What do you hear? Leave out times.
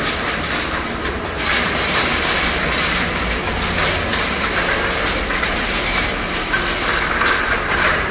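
Wire supermarket trolley pushed steadily across a stone tile floor: a continuous rolling rumble from its small rubber-tyred casters, with the wire basket and frame rattling in frequent small clatters.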